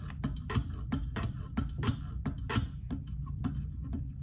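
KME guided knife sharpener in use: a kangaroo-leather strop with 4-micron CBN emulsion worked back and forth along a clamped knife blade on its guide rod. The strokes make a quick, irregular run of light clicks and taps, about three or four a second.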